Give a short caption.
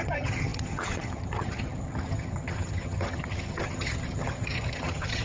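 Footsteps walking on a sandy gravel path: scattered, irregular soft crunches and ticks over a low steady outdoor background.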